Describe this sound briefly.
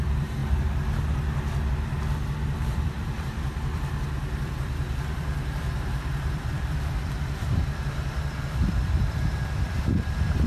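Ford E-350 box truck's engine idling steadily.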